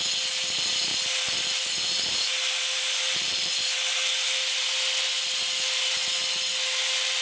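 Angle grinder running with a steady whine, its wheel grinding the underside of a steel lawn mower blade in short passes to take off burrs hanging down from the edge. Near the end it is switched off and the whine falls as the wheel spins down.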